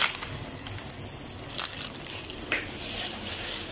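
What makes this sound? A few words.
plastic packet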